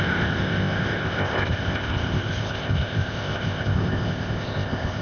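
A stationary E233-series electric commuter train standing at the platform, giving a steady hum with a low rumble underneath and a few constant high tones.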